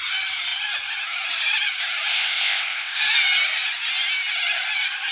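A flock of corellas screeching together: a dense, shrill chorus of overlapping harsh calls, swelling louder about three seconds in.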